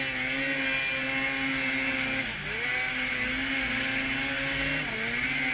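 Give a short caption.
2012 Arctic Cat M800 snowmobile's two-stroke twin engine with an aftermarket HPS can exhaust, running hard with the pitch dipping and rising again and again as the throttle is worked, over a steady loud hiss, heard from the rider's helmet.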